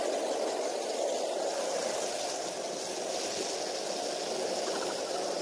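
Steady rush of heavy water pouring down from a spa's waterfall massage shower and splashing close by.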